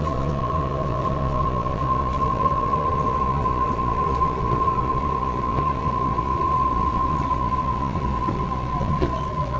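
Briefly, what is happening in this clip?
Interior of a Waratah Series 1 electric train slowing into a station: the traction motors whine in several steady tones, some of them sliding down in pitch as it brakes, over a low rumble of wheels on rail.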